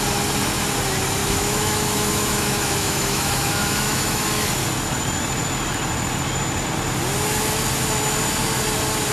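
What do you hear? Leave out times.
Fire engines' engines running steadily with a constant drone and a slightly wavering hum.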